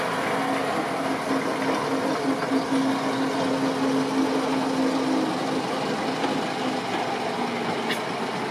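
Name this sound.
diesel locomotive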